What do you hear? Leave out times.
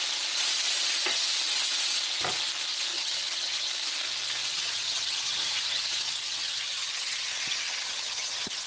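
Breaded fish fillets frying in shallow oil in a nonstick skillet: a steady, loud sizzle, with a few light clicks of the spatula against the pan.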